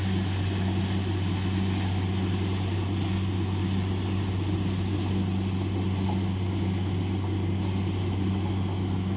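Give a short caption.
Truck-mounted borewell drilling rig running steadily at high engine speed, with a continuous hiss over the engine hum, at the finished 300-foot bore.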